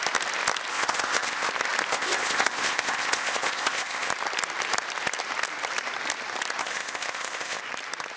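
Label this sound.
audience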